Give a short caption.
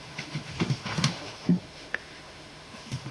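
Fox's paws thudding and rustling on a straw-covered floor as it runs about its pen, in short, irregular steps.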